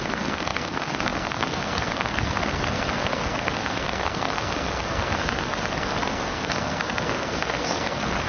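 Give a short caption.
Steady rushing of the Hagoromo waterfall mixed with falling rain, an even wash of water noise that does not change.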